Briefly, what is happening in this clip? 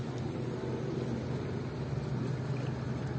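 Steady low drone of a large passenger ferry's engines over washing water.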